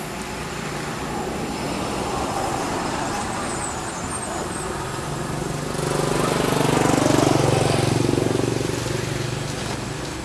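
A motor vehicle passing by: its engine hum grows louder over a few seconds, peaks about seven seconds in, then fades away.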